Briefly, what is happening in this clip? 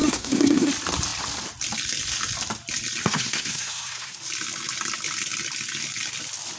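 A steady stream of water pouring from a garden hose rigged as an outdoor shower, splashing down onto the grass.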